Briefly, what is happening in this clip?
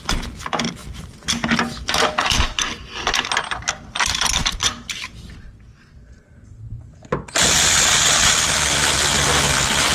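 Ratchet on a long socket extension working bolts, a run of quick clicks and metal taps.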